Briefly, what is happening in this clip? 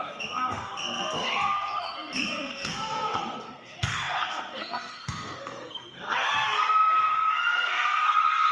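Volleyball rally.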